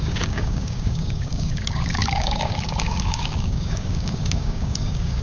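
Open fire burning with scattered sharp crackles and pops over a steady low rumble. A brief rushing sound rises and falls between about one and a half and three and a half seconds in.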